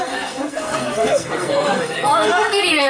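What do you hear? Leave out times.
Several people talking over one another, a mix of voices chattering in a large room.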